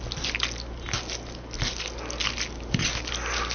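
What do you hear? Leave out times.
A person chewing and biting pinakbet close to the microphone: a run of wet mouth clicks and smacks.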